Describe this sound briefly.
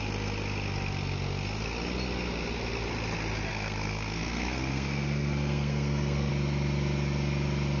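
John Deere 5310 tractor's three-cylinder diesel engine working to pull a loaded sugarcane trolley while stuck in the field.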